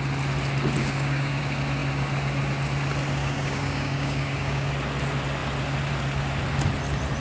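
Steady low engine-like hum under an even rushing noise, holding constant throughout.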